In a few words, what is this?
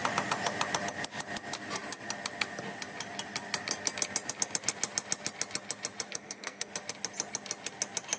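machine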